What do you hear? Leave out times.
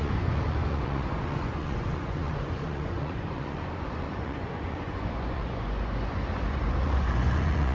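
Boeing 737 jet engines heard at a distance as the airliner lands.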